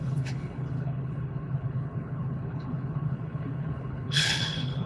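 A man's single short, sharp breath about four seconds in, over a steady low background hum.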